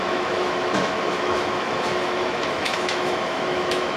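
Steady room hum and hiss, with a few faint light clicks of handling.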